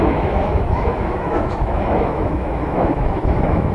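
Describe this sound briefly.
Wind buffeting the microphone over a steady jet-engine rumble with a faint high whine.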